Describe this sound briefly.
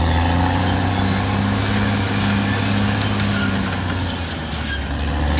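Caterpillar D6R XL bulldozer's diesel engine running hard.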